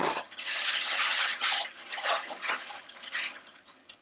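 Plastic bubble wrap crinkling and rustling as it is handled and pulled off a wooden flute, with one loud, sharp crackle near the start.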